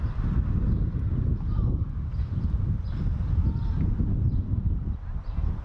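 Wind buffeting the camera's microphone outdoors: a loud, uneven low rumble that drops away near the end.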